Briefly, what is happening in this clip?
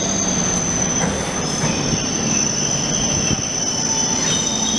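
Suburban train pulling into a station platform, its wheels squealing in several long, steady high tones over a low rumble.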